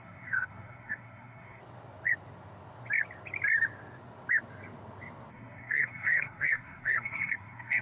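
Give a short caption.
European bee-eaters calling.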